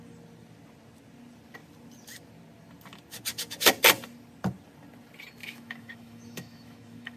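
A few sharp clicks and knocks from tools and metal parts being handled on an aluminum deck rail, the loudest cluster about three and a half seconds in, over a faint steady hum.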